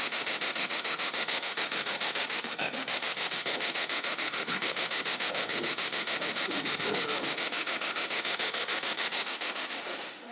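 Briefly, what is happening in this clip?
Radio static rapidly chopped at an even pace, played loud through a JBL portable speaker: a spirit box sweeping through radio stations, with brief snatches of voice-like sound.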